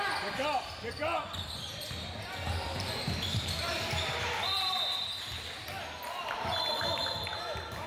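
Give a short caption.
Indoor basketball game: the ball bouncing on the hardwood court and high sneaker squeaks, under shouting voices from players and spectators echoing through the gym.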